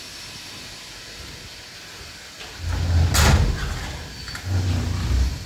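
An interior door being opened: one sharp latch click about three seconds in, with low thuds of handling before and after it.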